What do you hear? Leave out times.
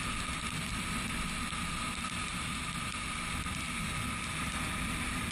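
Motorcycle engine running steadily at cruising speed, with wind and road noise, as heard from the rider's camera.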